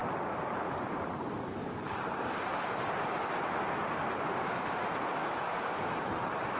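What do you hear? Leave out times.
Sea waves breaking on a beach.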